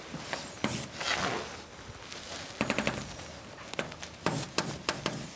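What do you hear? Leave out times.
Chalk writing on a chalkboard: short scratching strokes and sharp taps as symbols and letters are written.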